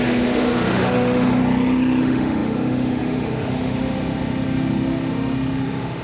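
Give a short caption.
An open-top jeep and a motor scooter drive past close by, their engines running with a steady hum.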